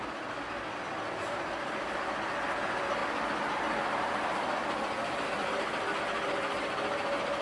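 Steady rushing noise of passing vehicles that swells gently toward the middle and stays up.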